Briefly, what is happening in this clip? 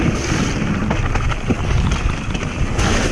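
Santa Cruz Heckler mountain bike descending a wet gravel and mud trail at speed: a steady rumble of tyres on the loose surface and rattling of the bike, with a few sharp knocks over bumps, all under wind buffeting a GoPro's microphone.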